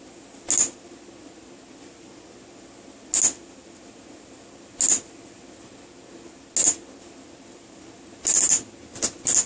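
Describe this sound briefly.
Sharp clicks at a computer's controls.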